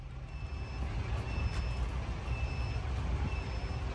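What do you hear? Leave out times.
Outdoor city noise: a steady low rumble of traffic or engines.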